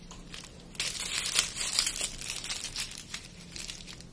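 Small plastic bags of square diamond-painting drills crinkling as they are handled, a run of faint crackles starting about a second in.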